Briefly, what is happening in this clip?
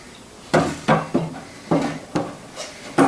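Wooden pallet being shifted and set down on a wooden workbench: a run of separate wood-on-wood knocks and clunks.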